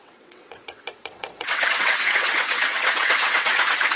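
A few light clicks and knocks, then, less than two seconds in, a shaker bottle shaken hard by hand, its liquid sloshing and rattling in rapid strokes as pre-workout powder is mixed into water.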